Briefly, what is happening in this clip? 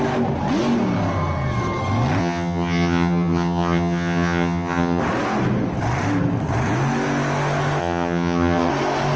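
Monster truck engine revving hard.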